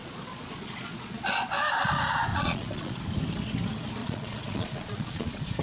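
A rooster crowing once, about a second in, lasting a little over a second, over a low background rumble with a few faint knocks.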